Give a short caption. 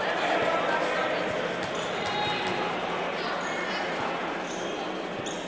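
Murmur of many voices from spectators and players in a large gym, with a volleyball bouncing on the hardwood floor now and then.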